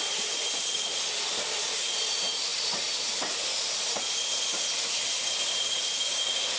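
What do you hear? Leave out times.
Steam hiss and running noise from GWR King class steam locomotive 6023 King Edward II, heard from the coach right behind it as the train moves slowly. A thin, high squeal comes and goes several times.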